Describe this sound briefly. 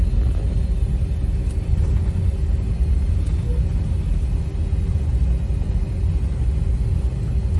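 Airliner cabin noise during taxi: a loud, steady low rumble from the engines and the rolling aircraft, with a faint steady hum above it.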